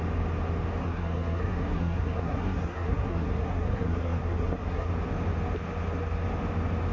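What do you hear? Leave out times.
Car interior noise at highway speed.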